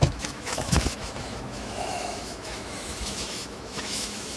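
Two sharp knocks, the first about a quarter second in and the second about a second in, then soft rustling of a cloth towel being handled against a bowling ball.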